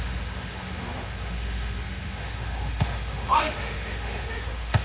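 A volleyball being hit by hand twice, two sharp smacks about two seconds apart, with a short shout between them. A steady low rumble runs underneath.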